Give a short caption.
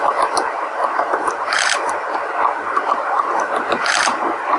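Male downy woodpecker pecking and prying at bark on a branch: irregular sharp taps.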